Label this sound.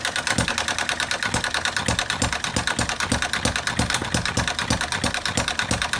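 model engine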